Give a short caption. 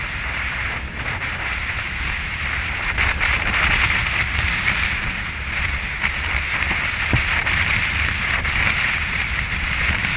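Wind rushing over the microphone and road noise from a Yamaha FJR1300 motorcycle on the move on a wet road, with the inline-four engine as a steady low drone underneath.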